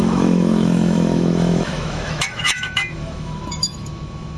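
A steady low hum that cuts off just under two seconds in, followed by a few quick, light metallic clinks with a short ring, and a brief high ding near the end.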